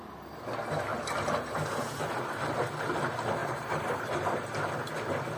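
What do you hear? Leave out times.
LG Direct Drive front-loading washing machine tumbling its drum during a cleaning wash, water sloshing and splashing inside.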